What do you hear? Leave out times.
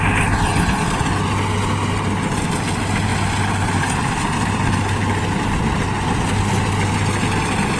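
Combine harvester's engine running steadily as it cuts rice, a continuous mechanical hum.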